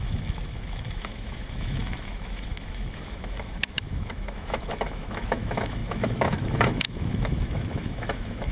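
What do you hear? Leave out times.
Mountain bike rolling over a dirt and gravel trail: tyres crunching with a low rumble and many rattling clicks from the bike as it bounces.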